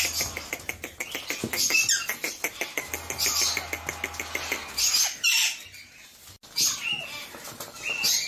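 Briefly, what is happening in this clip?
A group of young Alexandrine parakeets calling all at once: harsh squawks and screeches over rapid chatter, with a couple of short rising whistles.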